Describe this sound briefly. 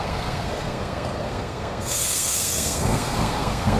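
An 8x8 trial truck's diesel engine labouring under load as it climbs a sandy mound, its pitch wavering with the throttle.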